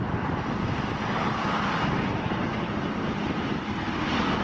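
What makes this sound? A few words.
jet engine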